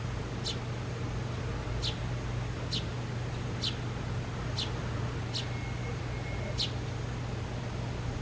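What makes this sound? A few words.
blue rock thrush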